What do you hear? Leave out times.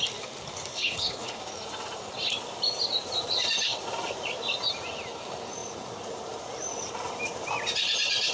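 Small songbirds calling: many short, high chirps and twitters scattered throughout.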